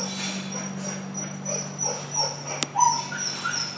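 Small dogs whimpering. Short, high, rising whines come several times a second from about three seconds in, over a steady low hum.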